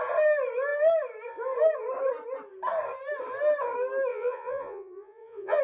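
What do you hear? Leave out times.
Two Alaskan Malamutes howling together in long, wavering howls that overlap, with short breaks between rounds.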